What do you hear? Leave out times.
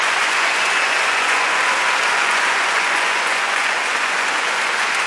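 Audience applauding steadily in an auditorium.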